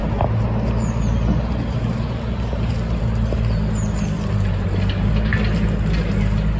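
A steady low engine hum, with a small bird giving a short falling chirp about every three seconds.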